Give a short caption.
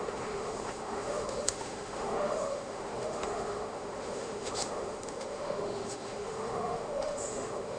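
Fallow bucks groaning in the rut.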